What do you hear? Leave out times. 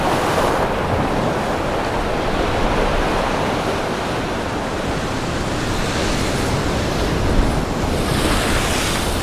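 Ocean surf washing and breaking over a rock ledge in a steady rush, with a couple of louder wave surges.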